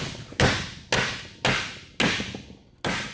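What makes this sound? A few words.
hammer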